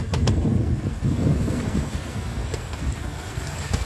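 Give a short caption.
Wind buffeting the microphone in a low, uneven rumble, over small waves lapping on a stony shore.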